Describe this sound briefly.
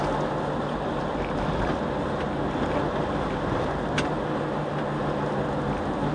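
Steady engine hum and tyre noise of a car driving on a wet road, heard from inside the cabin.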